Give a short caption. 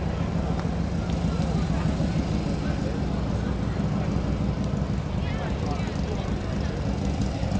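Outdoor crowd chatter over a steady low rumble like a running engine.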